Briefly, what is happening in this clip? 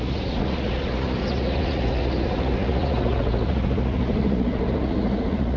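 Kamov Ka-32 helicopter passing overhead.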